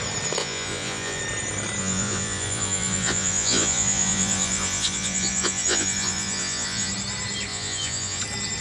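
A steady high-pitched pulsing trill of insects, swelling slightly in the middle, over a faint low hum, with a few light clicks.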